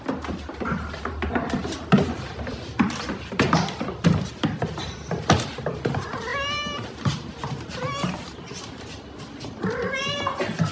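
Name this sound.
cat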